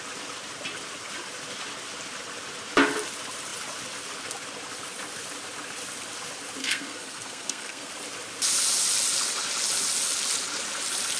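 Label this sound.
frying pan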